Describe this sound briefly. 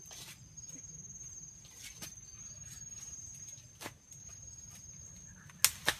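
Footsteps and rustling through dry leaf litter and forest undergrowth.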